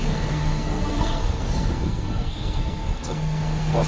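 Steady background rumble of an airport terminal entrance, with a low hum and a thin high tone running under it.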